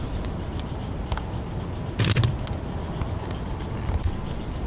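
Hobby knife blade dragged through the silicone adhesive on an 18650 lithium-ion cell, with a brief scrape about two seconds in and a sharp click about four seconds in, among faint ticks from handling the cell and blade.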